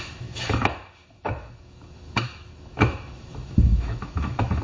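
Hand tools being handled on a wooden workbench: a string of sharp clicks and knocks as a screwdriver is picked up and set down, with one duller thump about three and a half seconds in.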